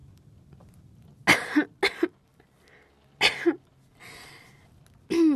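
A woman coughing several times in quick sharp bursts after a swallow of strong liquor, then a breathy exhale and a short groan that falls in pitch near the end.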